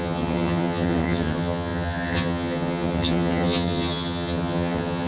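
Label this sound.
clicks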